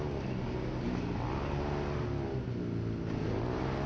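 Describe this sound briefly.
ATV's single-cylinder four-stroke engine running under load on a dirt trail, its pitch rising and falling again and again as the throttle is opened and eased off.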